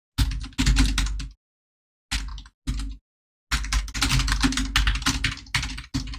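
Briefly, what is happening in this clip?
Typing on a computer keyboard: four bursts of quick keystrokes.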